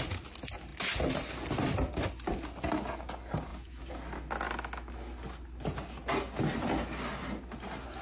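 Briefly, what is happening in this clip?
Cardboard box and paper being handled: irregular rustles, scrapes and knocks as flaps and sheets are pulled and moved.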